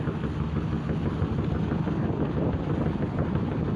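The MV Uhuru ferry's engines running steadily as the ship maneuvers alongside, a constant low hum, with wind noise on the microphone.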